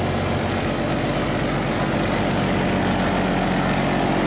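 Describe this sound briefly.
A boat engine running steadily and growing louder as it draws near.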